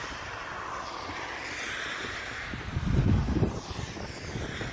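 A car passing on a slushy, wet street: a steady tyre swish that swells and fades over several seconds, with a few low wind buffets on the microphone a little past the middle.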